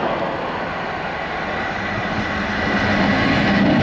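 Two SNCF BB 75000-class diesel-electric locomotives working in multiple unit, running under power as they approach with a freight train. The sound grows louder as they come close, with a steady low drone and a higher whine, and rises sharply as the locomotives draw level near the end.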